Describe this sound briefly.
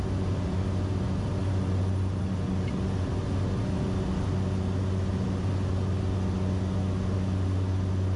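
Cessna 208B Caravan's single Pratt & Whitney PT6A turboprop and propeller droning steadily in flight, with a strong low propeller hum and no change in power.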